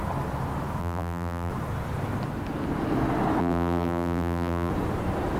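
Steady low engine hum of a motor vehicle, swelling a little about halfway through and then easing off.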